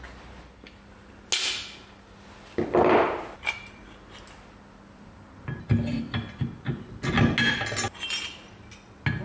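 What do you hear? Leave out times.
Steel gearbox gears of a Vespa GS 150 engine clinking and clanking against each other and the aluminium engine case as they are fitted by hand: irregular metallic knocks, some ringing briefly.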